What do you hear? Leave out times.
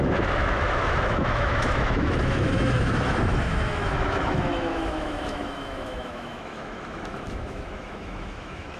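Wolf Warrior electric scooter's dual hub motors whining under way, with a steady rush of wind and tyre noise.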